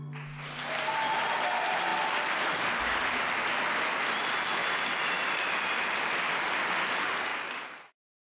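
The string band's last sustained note dies away, then a concert audience applauds steadily. The applause cuts off suddenly near the end.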